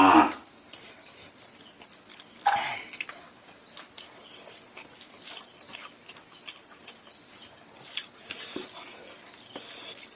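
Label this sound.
cow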